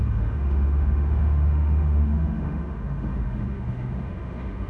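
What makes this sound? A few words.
car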